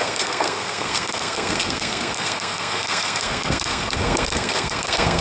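Wood fire crackling in a Lixada folding stainless-steel twig stove, with scattered sharp ticks and pops. A low rumble joins in over the last two seconds.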